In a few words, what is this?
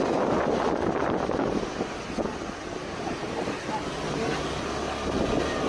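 motorbike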